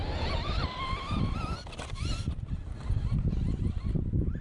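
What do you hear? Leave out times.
Traxxas Slash 2WD radio-controlled truck's electric motor whining.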